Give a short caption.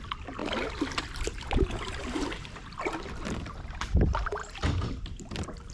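Kayak being paddled: paddle strokes splashing and dripping in river water, with a few low thumps now and then.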